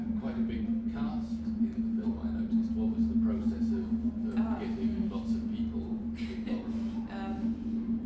neoscenes: Manu speaking at Digitally Yours
Turku, Finland, April 2007